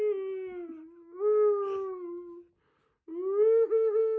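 Three long, high wailing cries in a row, each held at a steady pitch for a second or more and sliding slightly down, with a short silent gap before the last.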